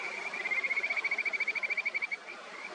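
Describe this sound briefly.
Kajika frogs calling in rising, rapidly pulsed trills, one after another, over the steady rush of a mountain stream.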